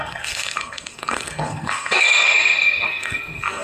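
A loud, steady, high-pitched whine lasting about a second and a half, starting about two seconds in, after a few short clicks and knocks.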